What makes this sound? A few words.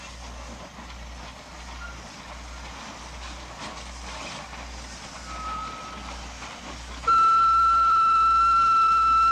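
steam whistle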